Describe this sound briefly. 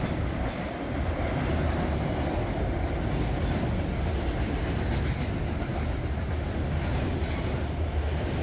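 A freight train rolling past close by: a steady rumble of wheels on the rails with clickety-clack over the rail joints.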